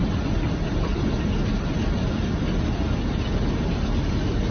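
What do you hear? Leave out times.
Aquarium aeration: a steady low rush of air bubbling up from air stones through the tank water, with a few faint pops now and then.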